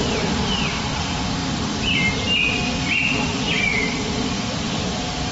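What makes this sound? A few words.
bird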